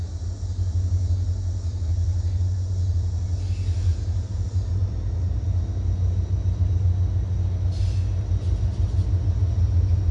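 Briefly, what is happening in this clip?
Maryland Midland diesel locomotives approaching, their low engine rumble growing louder as they near.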